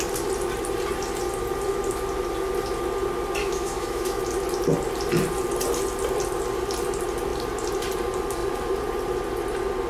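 Bacon fat sizzling and crackling steadily in an enameled cast-iron Dutch oven as cooked bacon pieces are scooped out with a spoon. Two sharp knocks come about halfway through.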